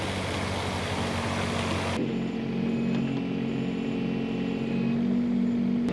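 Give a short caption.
Komatsu mini excavator's diesel engine running while the bucket digs into soil, roots and stones, with scattered knocks and scrapes. The engine note changes abruptly a few times.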